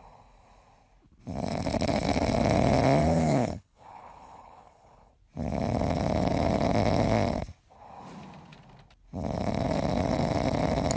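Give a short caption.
A sleeping cat snoring.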